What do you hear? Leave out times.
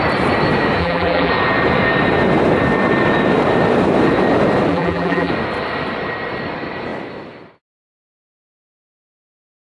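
Twin jet engines of a Boeing 757 airliner running on the runway, a loud steady rush with gusting wind on the microphone.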